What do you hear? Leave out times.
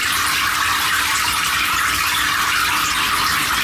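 Steady hiss of running water in an aquarium.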